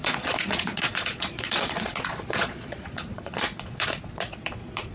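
Plastic wine-gum packet crinkling and crackling irregularly as fingers rummage inside it for a sweet, easing off near the end.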